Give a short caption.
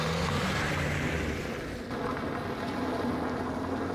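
Nissan Primera sedan pulling away on a gravel road: a sharp burst of tyre-on-gravel noise and a rising engine note as it accelerates.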